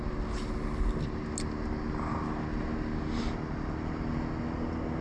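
A boat motor running with a steady hum over a low rumble, with a few faint clicks.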